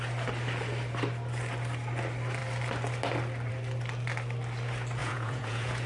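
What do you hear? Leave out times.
Paper and takeout packaging being handled: napkins pulled from a cardboard container and a foil-lined paper burger wrapper rustling.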